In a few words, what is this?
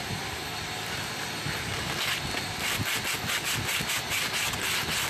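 sandpaper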